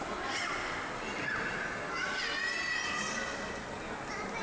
Soundscapes > Other
250803 104406 PH Reverberant church at Saint Padre Pio sanctuary
Reverberant atmosphere in a circular church at Saint Padre Pio Sanctuary (binaural, please use headset for 3D effects). So, one can hear lots of pilgrims and visitors (adults and kids) inside and outside this very reverberant church, as well as birds and cicadas in the trees around. At about #3:07, distant loudspeakers begin to broadcast some prayers, as a Holy Mass is starting in an other place of the sanctuary. Recorded in August 2025 with a Zoom H5studio and Ohrwurm 3D binaural microphones. Fade in/out and high pass filter at 60Hz -6dB/oct applied in Audacity. (If you want to use this sound as a mono audio file, you may have to delete one channel to avoid phase issues).
adults, ambience, atmosphere, binaural, birds, children, church, cicadas, circular, crowd, echo, field-recording, holy, hubbub, kids, men, open, people, Philippines, pilgrims, prayer, reverberant, round, Saint-Padre-Pio, sanctuary, Santo-tomas, soundscape, voices, walla, women